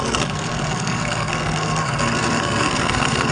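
Small DC fan motor on a solar energy trainer, running steadily on power from its solar cell: a continuous whir.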